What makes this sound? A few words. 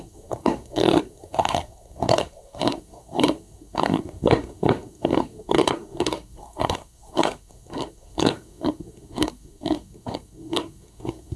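chewing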